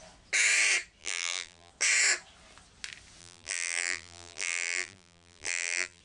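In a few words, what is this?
crow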